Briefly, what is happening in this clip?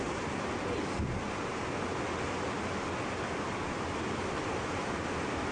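Wind buffeting the microphone in uneven gusts over a steady rush of sea and surf.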